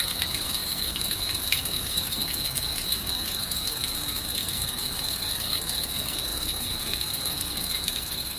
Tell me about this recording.
Cicadas, The sound of water, Sony PCM D50